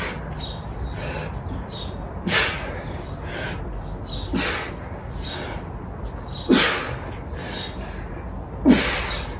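A man's sharp, forceful exhales, one about every two seconds, four in all, the last two loudest: effort breathing timed to the repetitions of a shoulder exercise.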